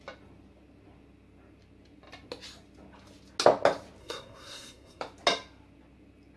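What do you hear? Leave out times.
Metal spoon scraping and clinking against a mixing bowl while stirring dry crushed Oreo cookie crumbs.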